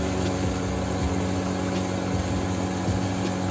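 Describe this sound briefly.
A steady low mechanical hum with an even pitch, from a machine or motor running.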